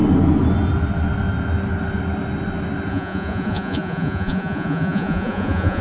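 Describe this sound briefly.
Steady rumble and whine inside the cockpit of a Beechcraft Premier I jet.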